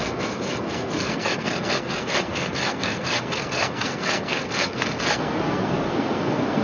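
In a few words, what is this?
hand saw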